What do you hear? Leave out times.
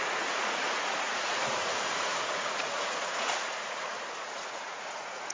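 Surf of a rough Black Sea.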